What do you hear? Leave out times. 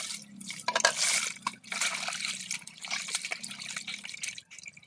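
Raw meat being washed by hand in water in a plastic basin: water splashing, sloshing and dripping in irregular bursts.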